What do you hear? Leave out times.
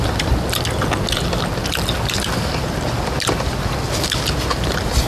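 Close-up eating sounds of people chewing chicken wings and lettuce by hand: scattered sharp mouth clicks, lip smacks and small crunches.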